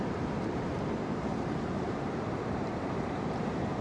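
Steady rush of fast, tumbling river water.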